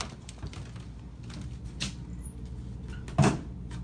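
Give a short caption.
Footsteps and handling knocks as someone walks through a room.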